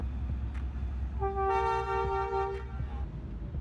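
Train horn sounding one long two-note blast of about two seconds, over a low, steady engine rumble.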